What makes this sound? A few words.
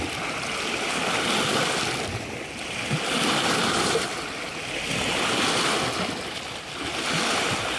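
waves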